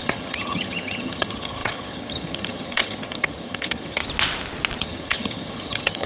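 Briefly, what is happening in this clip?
Small wood fire crackling.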